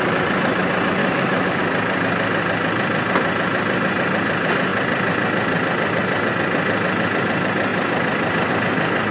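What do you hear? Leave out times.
Large farm tractor's diesel engine running steadily while it pulls on a chain to spring a scraper pan's bent sideboard.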